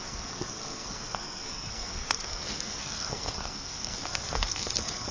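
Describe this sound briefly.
Wood campfire crackling under fish grilling on a bamboo rack, with scattered sharp pops, over a steady high-pitched drone of insects.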